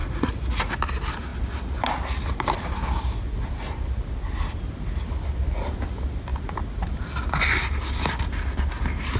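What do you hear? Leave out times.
Cardboard eyelash boxes being handled: scattered rustles and scrapes of paperboard, with a few sharp clicks, over a faint steady low hum.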